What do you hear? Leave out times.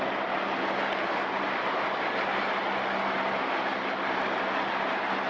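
Ore-processing plant machinery running, a loud, steady industrial noise with a constant low hum underneath.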